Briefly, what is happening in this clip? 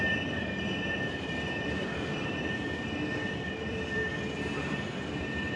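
Freight train of covered hopper cars rolling past, its wheels squealing steadily on the curve over the rumble of the cars.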